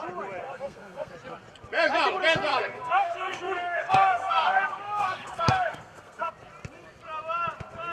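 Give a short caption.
Men's voices shouting and calling out across an open football pitch during play, in bursts with short lulls, with a few sharp knocks of the ball being kicked.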